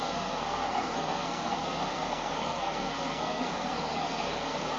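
Steady, faint background noise with no distinct events: room tone.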